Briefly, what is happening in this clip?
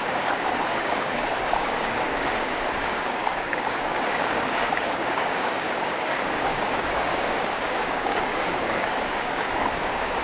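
Steady rushing of flowing water, a current running past rocks.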